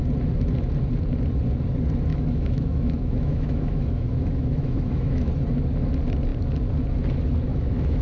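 Loud, steady wind buffeting and road rumble on a bike-mounted camera's microphone as a road bike rolls along a rough tarmac lane into a headwind.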